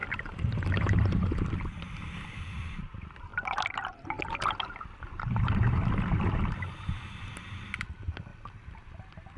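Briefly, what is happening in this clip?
Scuba diver breathing through a regulator underwater.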